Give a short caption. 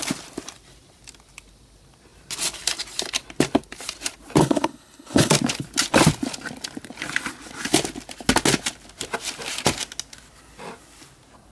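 Tissue paper rustling and crinkling, with a few sharp knocks, as sneakers are handled and turned in a shoebox.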